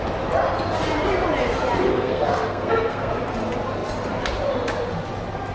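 Indistinct voices chattering in a large hall, with occasional sharp clinks of cutlery and crockery.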